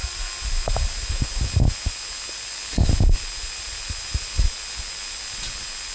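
A few faint, short, low thumps with quiet gaps between them, the strongest a cluster about two and a half seconds in.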